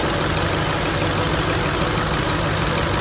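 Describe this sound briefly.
Nissan VK45DE 4.5-litre V8 idling steadily, heard up close in the open engine bay.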